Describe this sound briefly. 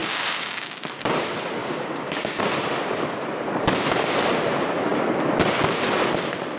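Professional fireworks display: a rapid run of aerial shells and comets being fired and bursting.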